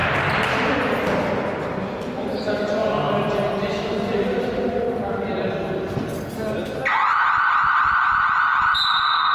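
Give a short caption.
Basketball game play in a large echoing sports hall: the ball bouncing repeatedly on the court, sneakers squeaking on the floor, and players calling out.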